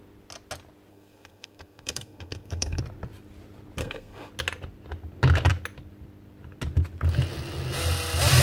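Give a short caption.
Scattered light clicks and knocks of metal parts as the gear head of a Makita 9069 angle grinder is fitted together by hand.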